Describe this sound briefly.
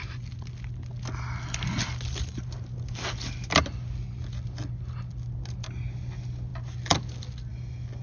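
Close handling noise of a rubber lip strip being pressed along a car bumper while its red adhesive-tape liner is peeled off: rustling, scraping and crackling, with three sharp knocks spread through it. A steady low hum sits under everything.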